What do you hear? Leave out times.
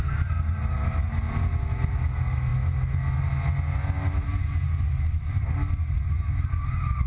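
2005 Porsche 997 Carrera 2's 3.6-litre flat-six heard from inside the cabin while being driven at speed, its note climbing again and again as it pulls through the revs and dropping back between, over a strong low rumble of road and wind noise.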